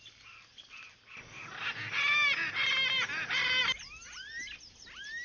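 A flock of white-faced whistling ducks calling. First comes a loud burst of many overlapping calls, then from about three and a half seconds in, clear whistles that each rise sharply in pitch, given one after another.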